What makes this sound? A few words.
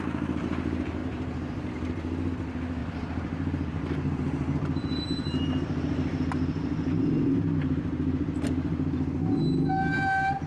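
forklift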